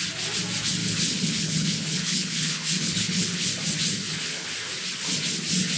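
Blackboard duster wiping chalk off a chalkboard in quick back-and-forth strokes, a continuous scrubbing rub.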